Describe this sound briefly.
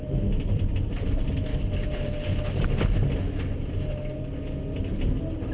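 Volvo 140BL excavator's diesel engine and hydraulics working under load, heard from inside the cab, with rotten barn timbers cracking and crashing down as the bucket tears into the barn.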